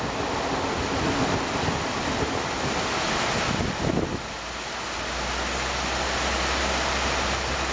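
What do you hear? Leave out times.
A WDM-3A diesel locomotive's V16 engine runs with a steady low drone as it hauls a passenger train past.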